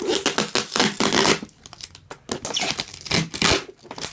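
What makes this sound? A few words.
packing tape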